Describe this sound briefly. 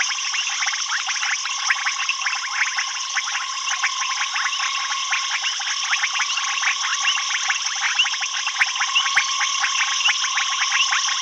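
Dense, steady night chorus of frogs and insects: a mass of rapid clicking and trilling calls.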